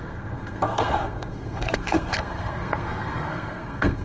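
Steady hum with scattered clicks and knocks as a 3D printer's build tray of printed parts is handled and carried; the sharpest knock comes near the end.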